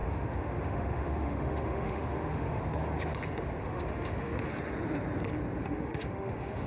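Basketball bouncing on an outdoor court, a handful of sharp thuds spaced unevenly through the second half, over a steady low rumble.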